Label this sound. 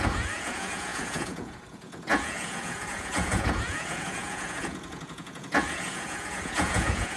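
engine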